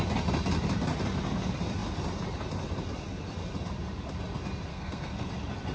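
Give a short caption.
Union Pacific freight train cars rolling past, a continuous rumble and clatter of steel wheels on the rails that swells and eases slowly in level.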